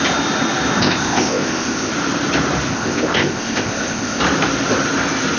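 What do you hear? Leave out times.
Mazak Integrex 200-4S CNC mill-turn lathe running, a steady mechanical hum and hiss as its milling head and axes move, with a few sharp clicks.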